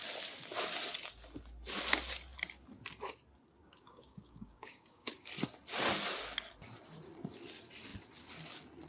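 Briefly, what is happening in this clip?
Litter being picked up and bagged: plastic rubbish and bags crinkling and rustling in irregular bursts, with short pauses between handfuls.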